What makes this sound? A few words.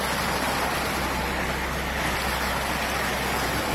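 boat wake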